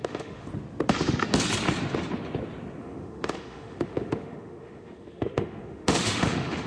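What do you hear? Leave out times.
Aerial fireworks show.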